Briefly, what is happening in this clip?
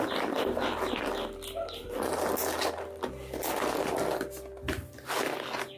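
A sheet of white A4 paper crinkling and rustling in irregular bursts as hands fold and crumple it around a bundle of paper scraps.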